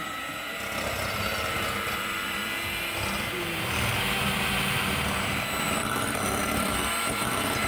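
Proctor Silex electric hand mixer running steadily, its beaters whipping heavy cream in a glass bowl toward stiff whipped-cream consistency. The motor gets a little louder about six seconds in.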